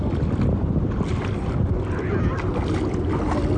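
Wind rumbling on the microphone over lapping river water, with splashing from a swimming child near the end.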